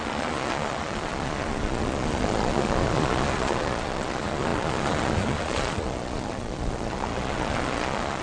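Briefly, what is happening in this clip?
Wind buffeting the microphone over the wash of water around a sailboat at anchor, a steady rushing noise that swells and eases.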